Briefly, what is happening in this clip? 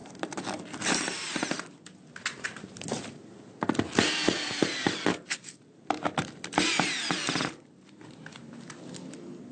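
Cordless drill with a hex driver socket driving hex-head washer screws through the bottom of tarp-covered carport side panels, in about seven short runs of motor whine that rise and fall in pitch. Clicks and knocks from handling the drill and screws come between the runs.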